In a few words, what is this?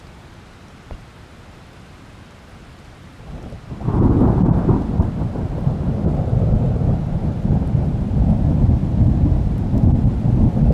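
thunderstorm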